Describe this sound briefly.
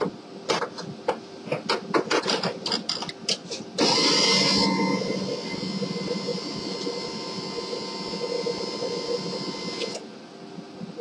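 HP LaserJet M1522 multifunction printer warming up after power-on: a run of clicks.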